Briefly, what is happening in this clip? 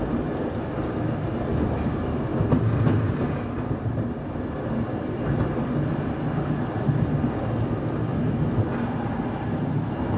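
Train running along the track with a steady rumble of wheels on rail.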